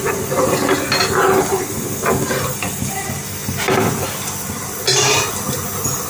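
Spatula stirring and scraping thin curry gravy in a nonstick pan, faint, then two sharp knocks of the spatula against the pan, the second louder, a little after three and a half and four and a half seconds in.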